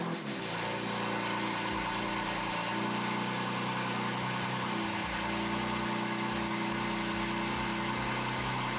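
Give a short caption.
BMW F80 M3's S55 twin-turbo inline-six cold-starting on its stock engine tune and settling into a steady fast idle, heard from inside the cabin. The exhaust is still modified: M Performance exhaust with the secondary cats deleted and aftermarket downpipes.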